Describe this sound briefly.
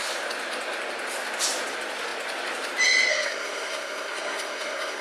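Steel grooming scissors snipping a poodle's coat.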